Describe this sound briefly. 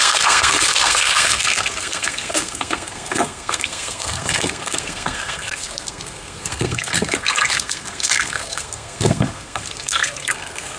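Hands washing limes and lemongrass in a bowl of water.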